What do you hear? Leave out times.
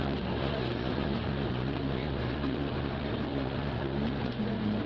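Outrigger bangka's engine running steadily under way, a loud even drone, mixed with a rushing noise of wind and water.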